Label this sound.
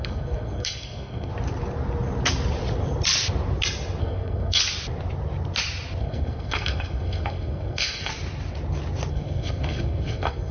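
handling noise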